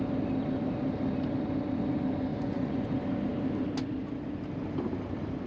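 Sailing yacht's inboard diesel engine running steadily at low speed, a hum over a low rumble. One sharp click comes about three and a half seconds in.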